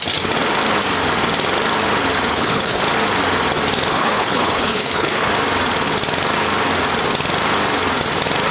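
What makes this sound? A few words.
lawn mower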